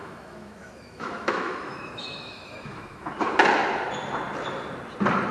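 Squash ball being hit by rackets and striking the walls of a glass-backed squash court as a rally gets going: about five hard knocks that ring in the court, the loudest about three and a half seconds in, with a few short high squeaks of shoes on the wooden floor.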